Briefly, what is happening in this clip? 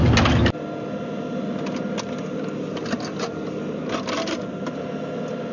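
Caterpillar mini excavator's diesel engine running as it digs a footer trench, with the bucket scraping and crunching through dirt and rock.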